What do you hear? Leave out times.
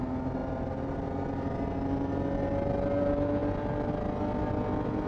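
BMW E30 325is race car's straight-six engine pulling hard.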